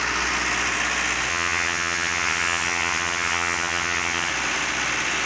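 Digitrac PP51i tractor's diesel engine running at a steady, unchanging note, hitched to a Lemken plough in the furrow.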